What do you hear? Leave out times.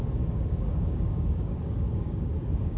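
Steady low road rumble inside a car cruising on a smooth highway.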